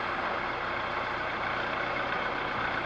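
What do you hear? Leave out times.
Tractor engine running as the tractor drives up with a round hay bale on its front loader, growing louder as it approaches.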